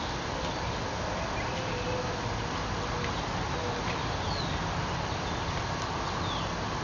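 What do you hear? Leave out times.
Steady outdoor background hiss with a few faint, brief bird chirps.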